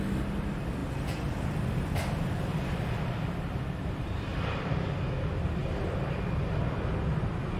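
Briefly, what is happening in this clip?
Jet airliner's engines running as it moves along the runway: a steady, loud low rumble.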